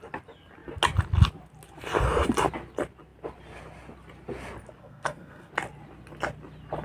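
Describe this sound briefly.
Close-miked mouth sounds of a person eating chicken curry and rice with a spoon: wet chewing, lip smacks and sharp clicks, irregular throughout.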